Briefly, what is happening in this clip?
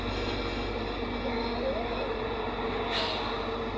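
Inside a NefAZ 5299 city bus under way: its Cummins ISBe diesel engine and Voith automatic gearbox running, with low rumble and road noise and a thin whine that slowly rises and falls with speed. One sharp click late on.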